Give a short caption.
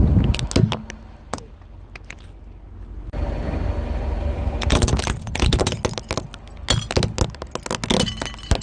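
Car tyre rolling over hard plastic toys on concrete, the plastic cracking and snapping as it breaks under the weight.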